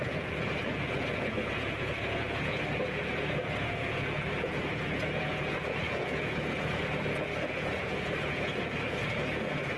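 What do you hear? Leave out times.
John Deere 5210 tractor's three-cylinder diesel engine running steadily under load while pulling a rotavator through the soil, heard from the driver's seat.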